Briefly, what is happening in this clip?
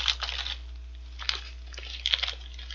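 Paper fast-food bag and burger wrapping rustling and crinkling as hands rummage through them.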